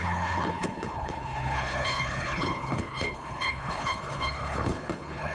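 Fireworks going off overhead: many sharp bangs in irregular quick succession. Underneath are long whistling tones, one gliding down about one and a half seconds in, over a steady low drone.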